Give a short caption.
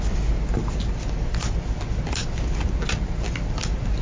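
Stack of baseball trading cards being flipped through and slid off one another by hand, with irregular light clicks and snaps of card edges.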